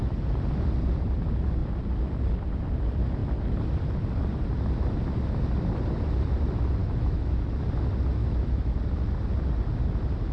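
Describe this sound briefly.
Wind buffeting the microphone.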